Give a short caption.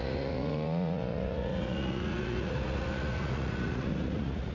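Yamaha MT-10's crossplane inline-four engine on its stock exhaust while the bike is ridden.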